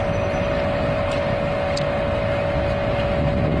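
Steady outdoor city background noise, the even rush of street traffic, with a constant mid-pitched hum under it that stops near the end and a few faint ticks.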